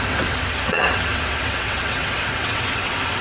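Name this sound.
gas stove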